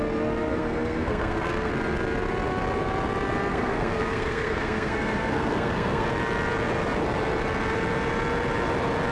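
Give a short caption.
Superbike engine running at speed under heavy wind rush on the microphone.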